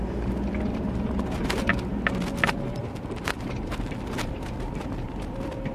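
Car engine running while driving over a rough dirt road, heard from inside the cabin, its pitch rising slightly near the start. Several sharp knocks and rattles from bumps in the unpaved track.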